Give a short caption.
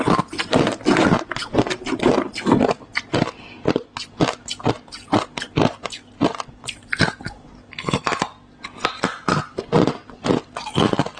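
Hard clear ice being bitten and chewed.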